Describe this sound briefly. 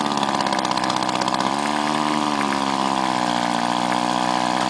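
Air motor of a Powerwise ink pump running on compressed air: a steady whine over a strong hiss of exhaust air.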